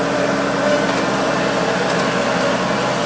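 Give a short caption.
Engine of a 1980 Case 1845 Uni-Loader skid steer running at a steady speed as the loader works.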